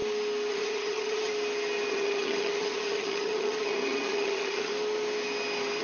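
A small motor running steadily: an even whirring hiss with a constant hum.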